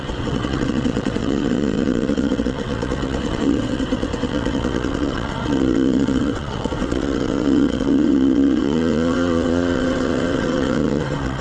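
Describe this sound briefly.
Dirt bike engine running at low trail speed, its revs rising and falling with the throttle.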